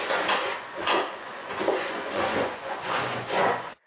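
A damp cloth wiping and rubbing a toy barn's plastic roof, in a series of separate scrubbing strokes, roughly one or two a second.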